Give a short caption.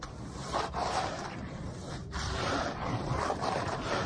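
Straight screed board pulled through wet concrete: a gritty wet scraping that comes in a few long strokes, with brief knocks between them.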